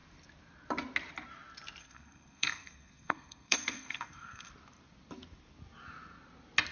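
A spoon stirring a watery mushroom curry in a stainless steel pot: irregular clicks and knocks as the spoon strikes the side of the pot, with faint wet liquid sounds between.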